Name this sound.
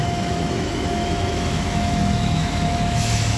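road traffic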